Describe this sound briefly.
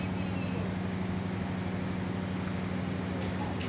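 Steady low engine hum of a stopped diesel train idling.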